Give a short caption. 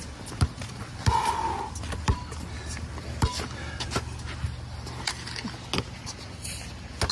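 A basketball bouncing on a concrete court during dribbling: about seven sharp, unevenly spaced bounces.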